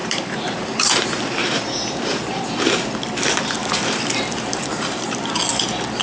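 Crunching and chewing of Flamin' Hot Habanero Cheetos, with two sharp crunches about half a second and just over half a second in, then softer, scattered chewing crunches.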